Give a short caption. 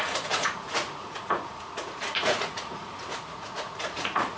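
Irregular clicks, light knocks and short scrapes of hands fitting the bar and chain onto a Baumr-AG SX25 top-handle chainsaw, working the chain around the clutch and chain catcher.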